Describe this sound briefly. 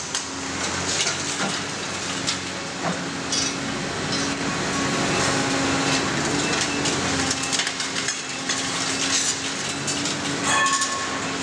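Excavator working a hydraulic demolition crusher: its diesel engine drones steadily while the jaws crunch through a concrete slab, with repeated sharp cracks and clattering as broken concrete and rubble fall.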